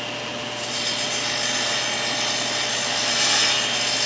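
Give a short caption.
Table saw motor started, running steadily as the blade cuts an angled crosscut through a strip of wood fed on the miter gauge.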